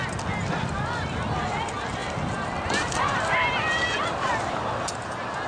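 Distant shouts and calls of players and spectators carrying across open soccer fields, in short rising-and-falling cries that come thicker about halfway through. A couple of sharp knocks stand out, one about halfway and one near the end.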